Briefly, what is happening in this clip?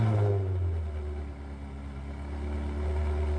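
Ferrari 360 Spider's V8 starting through a newly fitted Tubi-style exhaust.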